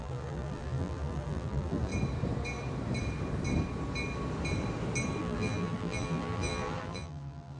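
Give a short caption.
EMD GP10 diesel locomotive's 16-cylinder two-stroke engine running with a steady low hum.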